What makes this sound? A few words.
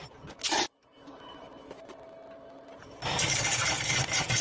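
woodturning lathe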